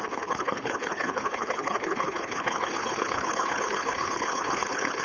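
Small model Stirling hot-air engine kit running steadily on a lighter flame, its flywheel spinning fast. The piston, rods and crank make a rapid, even metal-on-metal clatter; the moving parts are lubricated only with pencil graphite.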